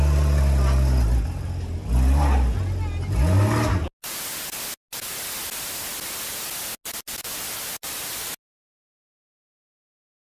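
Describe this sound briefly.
A superbike engine being revved, the throttle blipped again and again so the pitch rises and falls.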